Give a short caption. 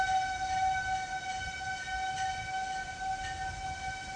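Outdoor tornado warning siren sounding one steady, eerie tone.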